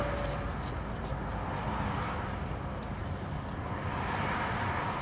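Steady rumble of vehicle traffic, with a few faint ticks.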